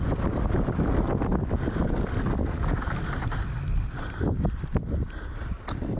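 Wind buffeting the camera microphone on a fast mountain-bike descent, with the rushing noise of the ride and three sharp knocks from the bike in the second half.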